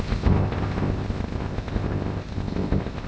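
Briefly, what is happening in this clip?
Quadcopter drone's motors and propellers buzzing steadily, picked up on its own camera microphone along with wind noise; the hum shifts in pitch now and then as the drone manoeuvres.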